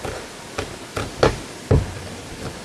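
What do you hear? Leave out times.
Scattered light taps and knocks.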